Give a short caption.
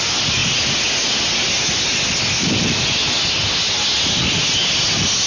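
Loud, steady high-pitched chorus of cicadas in the tree canopy, with a few soft low thuds.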